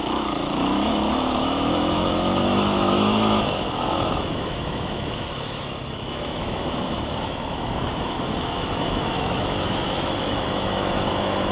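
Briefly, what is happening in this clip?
Motocross bike engine revving and shifting as it is ridden hard round a dirt track, heard from on board.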